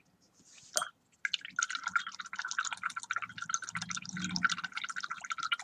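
Paintbrush swished in a mug of rinse water, a rapid watery patter lasting about four and a half seconds, after a single knock about a second in.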